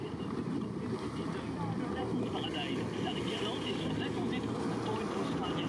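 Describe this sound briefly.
Lake water rushing and splashing around inflatable towed tubes, over steady wind noise on the microphone, with faint shouts from the riders.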